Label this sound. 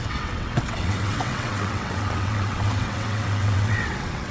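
vehicle engine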